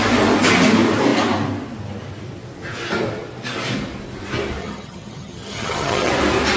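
Cleaning tool dragged in strokes across a wet shaggy rug, a scraping and swishing sound: one long stroke at the start, a few short ones in the middle, and another long one near the end.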